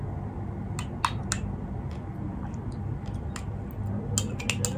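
Metal spoon clicking and scraping against a glass jar, a few sharp clicks about a second in and a cluster more near the end, over a low steady hum.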